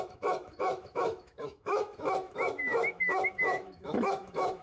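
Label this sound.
dog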